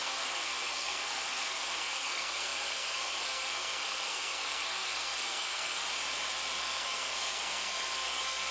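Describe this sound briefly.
Three-inch polishing machine running steadily, its yellow foam pad working a tail-light lens: a constant whir with a faint whine that holds the same level throughout.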